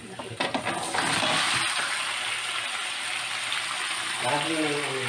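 Pieces of fish going into a hot pan, with a burst of sizzling about a second in that settles into a steady frying hiss.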